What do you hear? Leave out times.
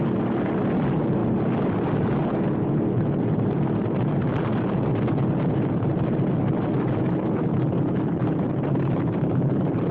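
Motorcycle engines running at steady cruising speed, a continuous drone, with road and wind noise rushing over the microphone.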